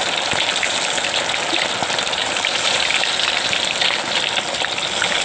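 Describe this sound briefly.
Whole tilapia deep-frying in hot oil in a steel wok: dense, loud sizzling and crackling that eases gradually.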